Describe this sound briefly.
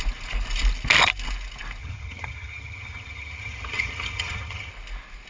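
Downhill mountain bike descending a dirt and rock trail: wind rushing over the helmet-mounted microphone and a low rumble of tyres on the ground, with the bike rattling.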